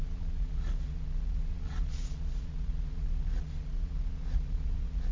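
Pencil drawing along a plastic ruler on paper: several short, faint scratchy strokes over a steady low electrical hum, which is the loudest thing throughout.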